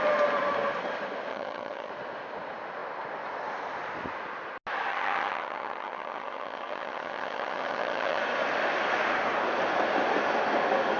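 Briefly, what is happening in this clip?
Electric trams running on street track, a steady rolling rumble.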